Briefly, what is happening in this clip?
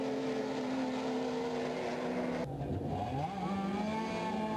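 Snowmobile engines running hard, their pitch climbing steeply as a sled accelerates and dipping and rising again as sleds pass.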